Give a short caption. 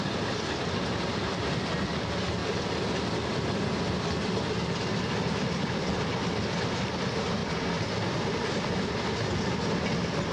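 Train rolling along the track, heard from aboard.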